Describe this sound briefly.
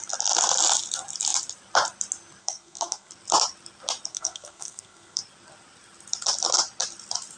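Large durian being prised open by hand: irregular crunching and tearing of the spiky husk as it splits apart, with a handful of louder cracks spread through.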